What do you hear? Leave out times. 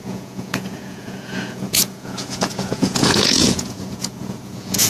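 Handling noise: scattered small clicks and knocks.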